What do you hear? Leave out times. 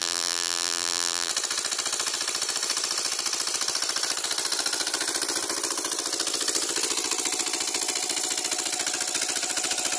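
Small CD diesel engine driving a water pump set, starting up.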